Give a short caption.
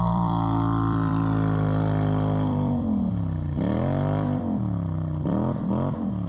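Polaris Sportsman 1000 ATV engine running.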